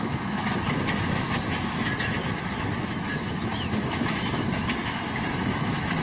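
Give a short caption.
TU2 narrow-gauge diesel locomotive running steadily as it hauls its coaches past on the line.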